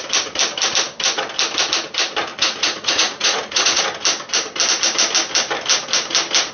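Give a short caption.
1967 Smith-Corona Super Sterling manual portable typewriter being typed on: rapid keystrokes clacking against the platen, with a few brief pauses.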